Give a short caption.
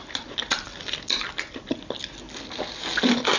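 Close-up eating sounds from a seafood boil mukbang: chewing and lip-smacking on sauce-covered seafood.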